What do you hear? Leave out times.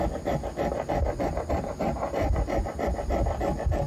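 A small hand tool shaving the arch of a wooden violin plate in quick, short, repeated strokes, with a few brief pauses, as the surface is smoothed down.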